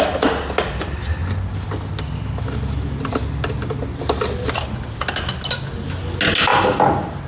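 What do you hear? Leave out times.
Small metallic clicks and clatter of a screwdriver and parts as the old breaker points are unscrewed and lifted out of a car's distributor, with three louder knocks, over a low hum.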